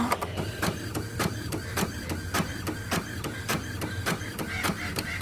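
Epson WorkForce WF-3640 inkjet printer printing a page, its mechanism clicking steadily about four times a second over a low running hum. A brief falling tone sounds at the very start.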